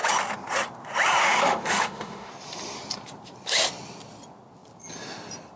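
Cordless drill with a small bit drilling a pilot hole into a metal rock slider, run in a few short bursts with a brief whine as the motor speeds up and slows, then stopping after about four seconds.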